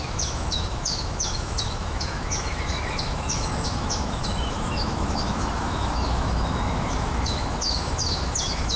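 Outdoor ambience: a steady run of short, high-pitched chirps, about two or three a second, over a faint low rumble.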